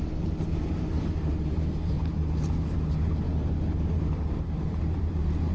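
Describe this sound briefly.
Running sound inside a JR Central 313 series electric train: a steady low rumble of wheels and running gear on the rails.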